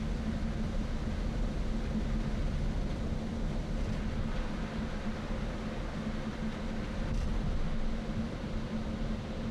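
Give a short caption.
Steady drone of an HZMB shuttle bus driving along, heard from inside the cabin: engine hum and road rumble with a constant humming tone underneath.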